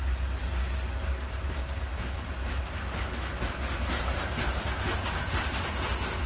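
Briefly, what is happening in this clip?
Freight train of loaded TTX flatcars rolling past at close range: a steady low rumble of steel wheels on rail, with wheels clicking over rail joints.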